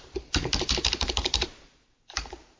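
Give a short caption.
Typing on a computer keyboard.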